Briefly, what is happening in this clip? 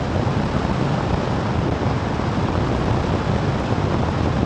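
Steady wind and road noise from a vehicle driving at about 80 km/h on asphalt, heard as an even rush with no distinct engine note.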